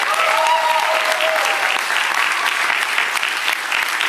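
A crowd applauding, with voices cheering over the clapping for the first second or so, then steady clapping.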